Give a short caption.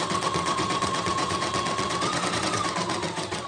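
CNY E900 computerised embroidery machine stitching a design: a fast, steady run of needle strokes over a motor whine. The whine shifts up and down in pitch several times as the stitching speed changes.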